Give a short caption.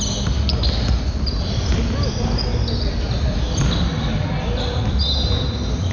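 Basketball game sounds: a ball bouncing on the wooden court, players' shoes squeaking and players' voices calling out, all echoing in a large hall.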